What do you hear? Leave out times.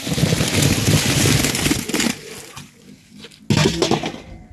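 Red onions poured from a basin tumbling into a jute sack held open in a steel sack-filling frame.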